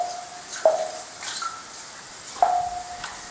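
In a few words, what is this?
plumb bob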